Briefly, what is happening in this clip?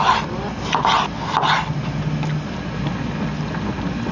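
Chef's knife slicing cherry tomatoes and basil on a wooden cutting board: a series of sharp knocks as the blade meets the board.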